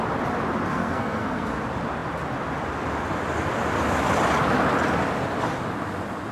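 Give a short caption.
City street ambience with a motor vehicle driving by.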